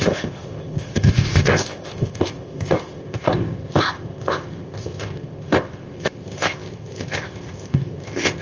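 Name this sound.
knife chopping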